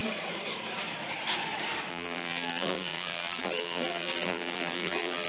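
Radio-controlled monster truck running, its motor whining up and down in pitch over tyre noise, with a run of clattering knocks in the second half as the truck bangs and tips about on the concrete floor.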